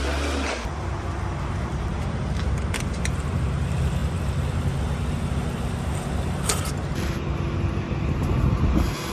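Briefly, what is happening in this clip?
Hyundai LPG forklift engine running and revving as the forklift drives and lifts pallets, with its reversing beeper sounding in short spells and several sharp clanks from the forks and pallets.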